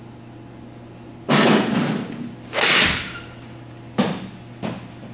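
A golf club strikes a ball off a hitting mat with one sharp, loud crack about two and a half seconds in, the loudest sound here. It follows a loud sudden noise about a second earlier, and a few fainter knocks come after it.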